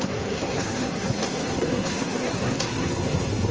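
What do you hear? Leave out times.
Harz narrow-gauge railway train running downhill: a steady rumble of wheels on the rails, with light irregular clicks over the track.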